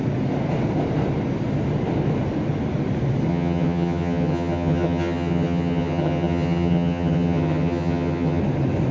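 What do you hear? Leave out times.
New York City subway 4 train heard from inside a car as it pulls out of a station and runs into the tunnel: a steady rumble of wheels on rail, with a few sharp clicks.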